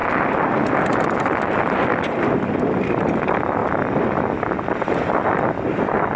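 Steady wind rush on a helmet-mounted camera's microphone as a mountain bike rolls down a dry dirt ridge, with the tyres crunching and the bike rattling over the loose ground. A few sharper knocks come about five and a half seconds in.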